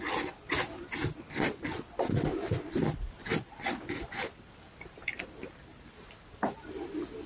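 Felt-tip marker scribbling back and forth across a cotton T-shirt, a run of short scratchy strokes about two a second that stops about four and a half seconds in, leaving near silence.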